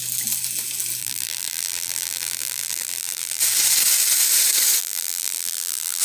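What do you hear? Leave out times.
Sliced steak and green peppers sizzling in a hot frying pan, stirred with a wooden spatula.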